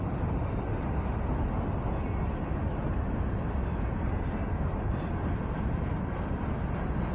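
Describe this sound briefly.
Freight train rolling through a road crossing: the steady noise of its cars passing, with faint high squeals coming and going.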